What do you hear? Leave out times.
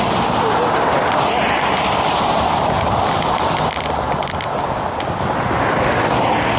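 Traffic on a fast road beside the microphone: a steady rush of tyre and engine noise that swells each time a car goes past, several times, with wind on the microphone.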